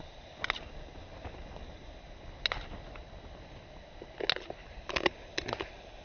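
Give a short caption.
A metal spoon clinking and scraping against a metal bowl while pork and onion are mixed.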